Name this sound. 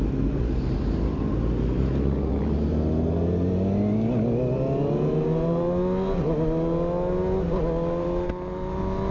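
motorcycle engine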